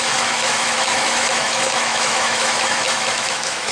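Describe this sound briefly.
Small metal Remington typewriter parts and granular tumbling media churning and rattling inside a plastic jar turned by a cordless drill, with frequent sharp clinks of metal and a steady motor hum underneath.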